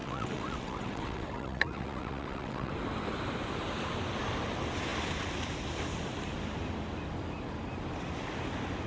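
Small waves washing over a pebble and rock shore, a steady rushing with some wind on the microphone. A single sharp click about one and a half seconds in.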